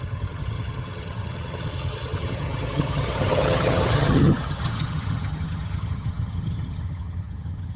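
Single-engine light aircraft's piston engine and propeller at take-off power, growing louder as it approaches. It passes close about four and a half seconds in, then drops in pitch and fades as the aircraft goes away down the strip.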